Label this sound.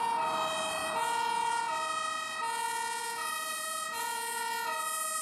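fire engine siren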